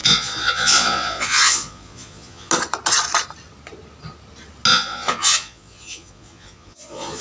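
A steel spoon scraping and clinking against a stainless steel perforated steamer as steamed tomatoes are lifted out, three clatters a couple of seconds apart, each with a short metallic ring.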